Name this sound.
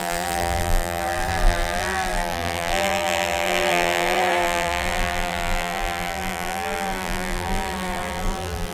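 drone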